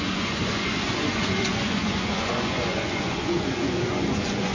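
Steady hum of a Boeing 777-300ER's cabin air conditioning during boarding, with faint passengers' voices and a few light clicks.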